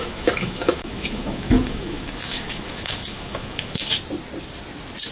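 Victorinox Swiss Champ multitool being handled, giving several sharp metallic clicks, the loudest about halfway through and the last about a second before the end.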